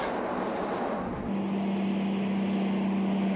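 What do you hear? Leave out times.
Road trains, heavy multi-trailer trucks, driving past on a highway: diesel engines running with the rumble of tyres and trailers, over several separate passes.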